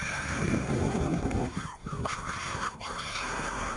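Two women screaming again and again, in long high cries broken by short breaths, as a slingshot ride flings them about. Wind rushes over the microphone underneath.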